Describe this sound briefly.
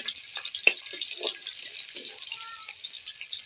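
Food frying in hot oil in a wok.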